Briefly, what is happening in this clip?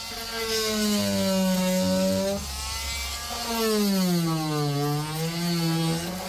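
A 2-amp variable-speed oscillating multi-tool with a flexible stainless scraper blade buzzing as it scrapes old rubber sound-deadening coating off a car's steel floor pan.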